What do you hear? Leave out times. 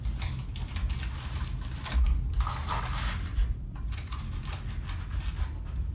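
Baking paper rustling and crinkling as dough on it is pulled onto and settled on a metal baking tray.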